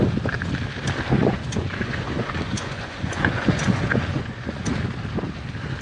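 Mountain bike rolling along a dirt trail: wind buffeting the action-camera microphone over a low rumble from the tyres, with scattered sharp clicks and rattles from the bike.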